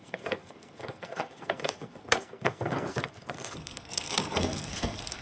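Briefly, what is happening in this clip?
Stiff paper shopping bag and a clear plastic garment sleeve rustling and crinkling as a shirt is unpacked by hand.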